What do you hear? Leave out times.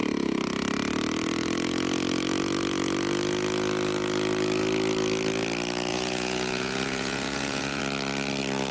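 Small step-through motorbike engine being started.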